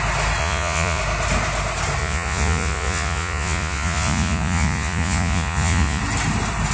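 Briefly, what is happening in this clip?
Diesel engine of a Hino tronton truck running steadily.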